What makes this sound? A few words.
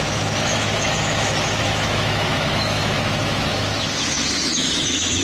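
birds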